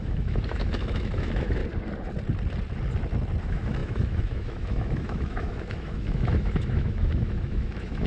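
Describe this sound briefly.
Mountain bike descending a dirt trail at speed: wind buffeting the handlebar-level microphone over tyre noise on loose dirt and rock, with irregular knocks and rattles from the bike over bumps.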